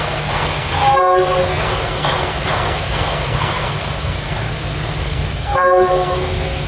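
Steam locomotive whistle giving two short blasts about four and a half seconds apart, the second a little longer, over a steady rush of locomotive noise and steam.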